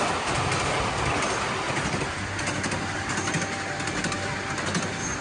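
Ride-on miniature park train running along its narrow-gauge track: a steady rumble with scattered sharp clicks from the wheels and cars.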